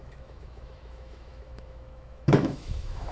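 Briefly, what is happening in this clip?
Scattered knocks, taps and handling noises from hands and a knife working on a car's interior trim.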